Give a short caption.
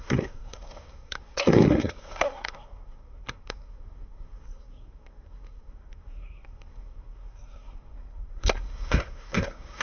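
Stihl MS-881 chainsaw being pull-started over and over without catching on a cold start: short clusters of rattling knocks from each pull of the starter cord, with two heavier thumps among them.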